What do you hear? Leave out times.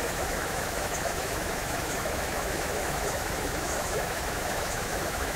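Creek water flowing steadily, an even rush of running water with faint scattered high ticks.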